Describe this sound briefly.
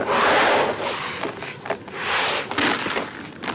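Handfuls of crumbled concrete grit scooped up and poured back into a heap, a gritty rattling rush of falling granules.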